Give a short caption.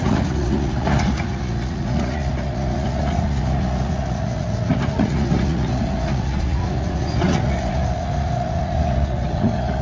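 Mini excavator's diesel engine running steadily, with a whine that wavers in pitch and a few sharp metallic clanks.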